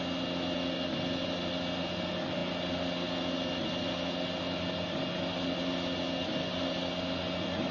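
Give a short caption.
3D printer running a print.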